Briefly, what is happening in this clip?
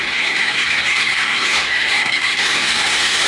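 Car engines revving hard and constantly rising and falling in pitch as the cars spin in circles for the crowd.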